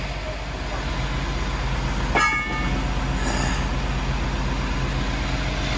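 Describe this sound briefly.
Heavy engine running steadily.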